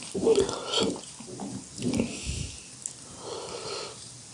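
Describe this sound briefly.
Close-miked slurping and chewing of soupy instant noodles: a continuous run of wet mouth smacks and clicks.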